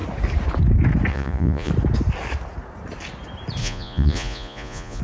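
Footsteps of a person walking with a handheld camera: irregular low thuds, the loudest about half a second in.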